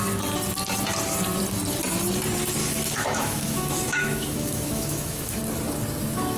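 Capsicum bajjis deep-frying in a steel kadai of hot oil, a steady sizzle, as the finished fritters are turned and lifted out with a spoon. A few sharp clicks sound about 2, 3 and 4 seconds in.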